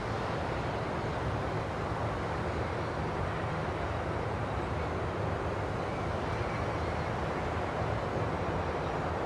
marseille, promenade louis braquier, harbour atmosphere
marseille at the sea, seagullss, a ship passing by hooting
soundmap international - social ambiences and topographic field recordings
France